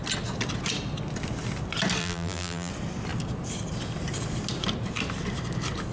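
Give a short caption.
Irregular small clicks and rattles of screws, hand tools and plastic and metal parts being handled while the weight-adjustment trigger handle is taken off a Grammer MSG95 seat, over a steady low hum.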